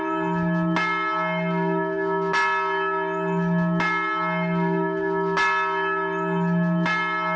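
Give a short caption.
Large church bell swinging and ringing, heard from right beside it in the belfry.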